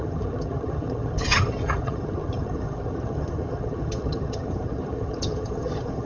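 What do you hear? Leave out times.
Mustard seeds popping in hot coconut oil: sharp, scattered pops and crackles over a faint steady hum.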